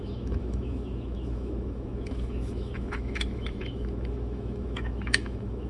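Small metallic clicks and taps of chainsaw engine parts being handled: a Stihl 021 crankshaft, connecting rod and piston being fitted together by hand, with one sharper click about four and a half seconds in, over a steady low hum.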